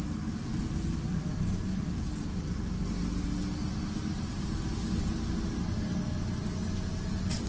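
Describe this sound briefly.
Tram running along the street, heard from inside.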